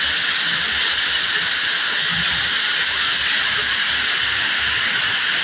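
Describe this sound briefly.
Thread winding machines running together, a steady high whirring hiss of spinning spindles and yarn.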